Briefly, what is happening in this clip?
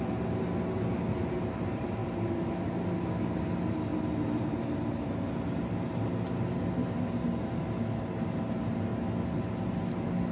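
MTR M-train (Metro Cammell electric multiple unit) heard from inside the car, pulling into a station.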